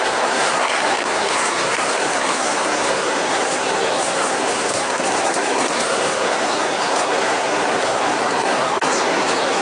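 Light rustling and scattered crackles of dry grass and leaf litter being disturbed, over a steady outdoor hiss.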